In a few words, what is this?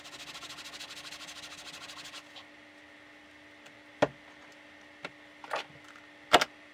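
mallet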